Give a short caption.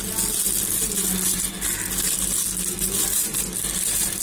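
Thin plastic bag crinkling as tutti frutti (candied fruit pieces) is shaken out of it into a glass bowl, with scattered light clicks of the pieces.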